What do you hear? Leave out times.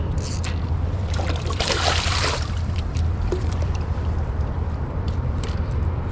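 Steady low wind rumble on a body-worn action camera's microphone.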